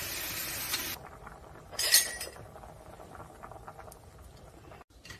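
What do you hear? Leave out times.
Kitchen sounds.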